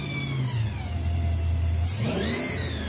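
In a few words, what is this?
car engine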